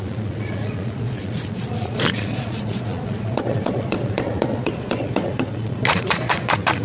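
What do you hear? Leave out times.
Hands clapping.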